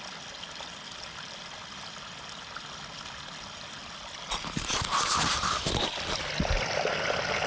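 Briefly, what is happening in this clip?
Snowmelt runoff running steadily into a buried drainage pipe, which is taking in a lot of water.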